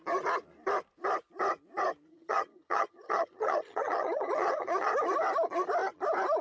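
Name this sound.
dog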